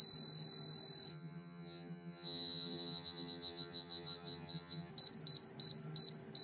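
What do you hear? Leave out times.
Piezo buzzer on a PSoC 4 caliper display sounding a single high-pitched beep as the warning for the active X-axis limit.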